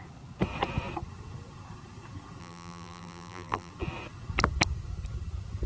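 Outdoor ambience: a steady low rumble that swells a little past the middle, with a few short sharp clicks and brief rustles.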